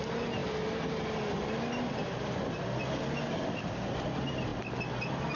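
Off-road 4x4's engine revving hard under load, with a wavering pitch, as it struggles up a steep muddy slope in two-wheel drive. A few sharp clicks at the very end.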